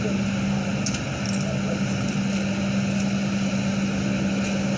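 Steady low hum of an idling vehicle engine, with a few faint ticks.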